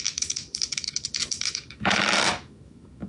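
Two dice rattled in a hand: a rapid run of sharp clicks for about two seconds, then a single louder clatter lasting about half a second, and a couple of faint ticks near the end.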